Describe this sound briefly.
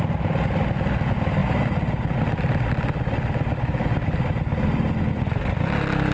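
A racing engine heard loud from the cockpit of a small winged dirt-track race car, running hard at racing speed. Its pitch falls and climbs again several times as the car goes around the track.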